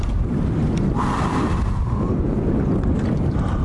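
Wind buffeting the microphone, a steady low rumble over choppy lake water, with a short hiss about a second in that lasts about a second.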